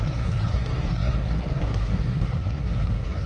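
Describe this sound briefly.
Bagger motorcycle engine running steadily at low speed, close up, settling to idle as the bike comes to a stop.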